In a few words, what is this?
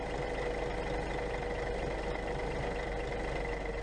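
truck engine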